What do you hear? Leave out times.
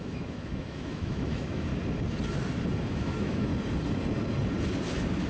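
A passing train's flatcars, loaded with highway trailers, rolling by on the rails: a steady rumble of steel wheels with scattered clicks over the rail joints.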